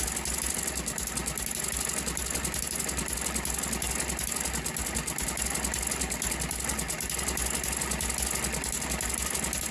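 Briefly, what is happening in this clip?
ET6 model hit-and-miss engine, a small single-cylinder spark-ignition engine, running on its first start from stone cold. It makes a fast, steady mechanical clatter with louder sharp beats at uneven intervals.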